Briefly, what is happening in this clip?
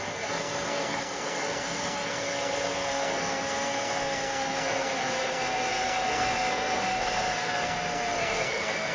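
Hand-held electric drill running under load as its twist bit cuts a tapping-size hole for an 8 mm bolt into an aluminium plate.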